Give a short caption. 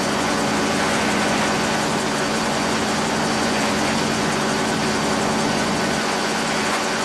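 Gyrocopter's Rotax 532 two-stroke twin engine and propeller running at flight power.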